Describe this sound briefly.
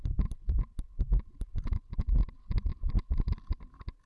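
Irregular low thumps and clicks on the microphone.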